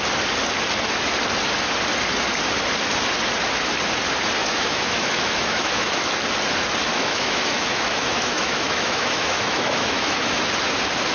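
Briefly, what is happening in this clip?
Heavy rain falling steadily on a pool and wet rock, a dense even patter of drops.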